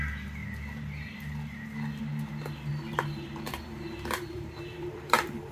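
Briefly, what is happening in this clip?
Belgian Shepherd dog gnawing a raw leg bone, teeth cracking and crunching on the bone.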